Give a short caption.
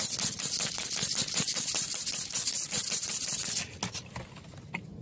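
A broken flint point being scrubbed against wet sand and mud under the fingers: rapid scraping strokes in two spells.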